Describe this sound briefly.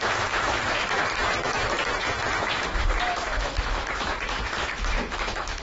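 Audience clapping and cheering.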